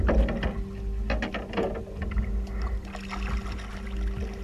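Scattered light knocks and rustles as a canoe and gear are hauled out onto a grassy bank, over a low wind rumble on the microphone.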